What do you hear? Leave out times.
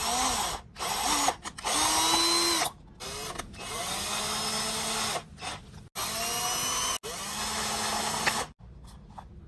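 Handheld electric drill-driver running in a string of short bursts, its motor whine rising as each burst starts, driving screws through a plastic cap.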